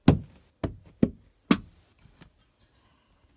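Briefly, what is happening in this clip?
A hammer knocking at the carpet edge along the baseboard during carpet re-stretching.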